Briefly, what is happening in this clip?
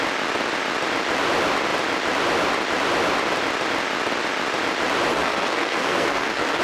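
Hiss and crackle of a weak FM satellite downlink in a radio receiver.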